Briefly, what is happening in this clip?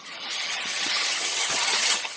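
Zipper on a North Face Lander 2 tent door being pulled open in two long strokes.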